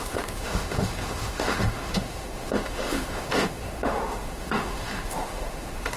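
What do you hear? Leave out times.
Scattered light clicks and taps of cutlery and dishes, irregularly spaced.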